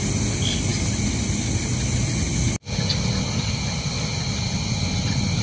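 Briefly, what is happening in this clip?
Night insects, crickets among them, chirring steadily over a low rumbling background.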